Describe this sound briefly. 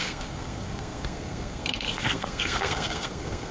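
Glossy photobook pages being turned by hand.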